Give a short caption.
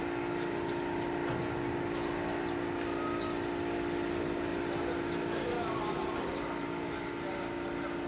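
Electric drive motors of telescopic lighting-tower masts running with a steady hum as the masts extend.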